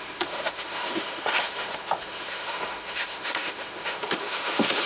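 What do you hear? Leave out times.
Sparse light clicks and taps of a plastic engine air filter housing cover being handled and worked back into place, over faint rustling.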